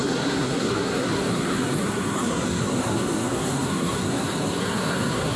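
Propane roofing torch burning steadily at full flame, a loud even rush, as it heats torch-down roofing membrane to melt it for bonding. It starts and stops abruptly.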